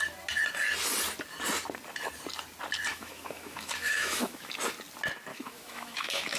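People eating spicy Samyang fire noodles: several hissing slurps of noodles and chewing, with wet mouth clicks in between.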